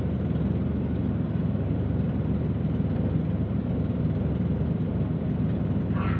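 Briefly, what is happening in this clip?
A motor engine running steadily at an even idle, a constant low hum, with people's voices in the background.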